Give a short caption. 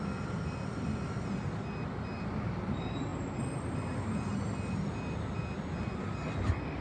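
City bus engine and road noise heard from inside the cabin.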